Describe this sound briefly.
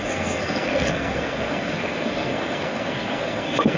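Kitchen knife slicing an onion on a wooden cutting board.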